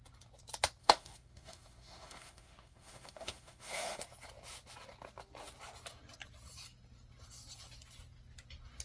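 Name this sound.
plastic bag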